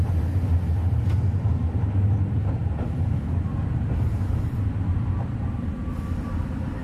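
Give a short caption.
Hankai Tramway Mo 603 streetcar running along the track, heard from inside the car: a steady low rumble of motors and wheels with a few sharp clicks from the rails.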